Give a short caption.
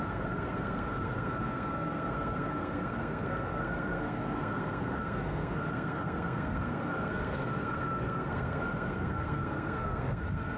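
Lisbon Metro train running, a steady rumble with a continuous high-pitched whine held over it.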